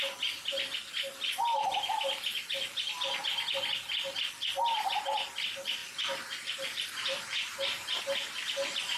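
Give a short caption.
Outdoor ambience of birds and insects calling: a fast, steady train of high chirps and a lower note repeated at an even pace, with a few short falling calls now and then.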